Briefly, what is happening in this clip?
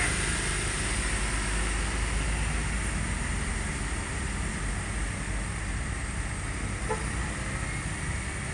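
Diesel engine of a liquid-oxygen tanker truck running steadily as the truck pulls slowly along a wet road.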